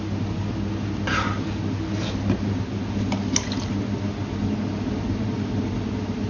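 Wet sounds of a potter's hands dipping into a water bucket beside the wheel and working wet clay: a few short splashes and squelches, with one sharp click about three seconds in, over a steady low hum.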